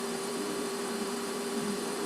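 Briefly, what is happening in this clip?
Steady electrical hum of a few fixed tones over a faint hiss.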